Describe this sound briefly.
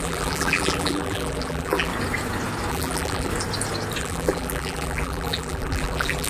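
Hot oil in a kadhai sizzling and crackling faintly as besan-battered tomato slices are dropped in one at a time, with scattered small ticks.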